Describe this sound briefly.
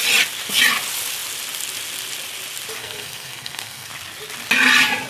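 Stir-fry sizzling in a wok while a spatula scrapes and tosses the food in quick strokes, the final stirring before it is dished up. The sizzle fades as it goes.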